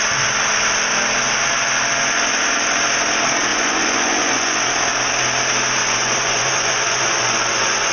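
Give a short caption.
Corded electric jigsaw running steadily, its blade sawing along a line through a sheet of plywood.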